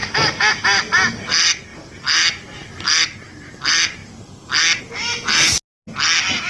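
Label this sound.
duck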